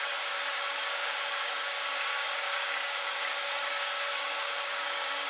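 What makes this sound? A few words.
background hum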